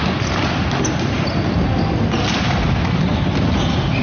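Ball hockey play: sharp clacks of sticks and the ball on the hard playing surface, with a loud hit at the start and another about two and a half seconds in, over a steady background din.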